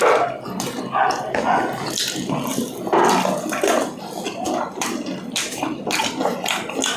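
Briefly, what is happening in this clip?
Close-up eating sounds of two people eating fried chicken.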